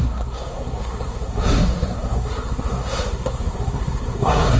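Motor scooter's single-cylinder engine running at low revs with a steady fast pulse, swelling twice with short bursts of throttle, about a second in and near the end, as the bike is worked through slippery mud. A sharp click comes just after the start.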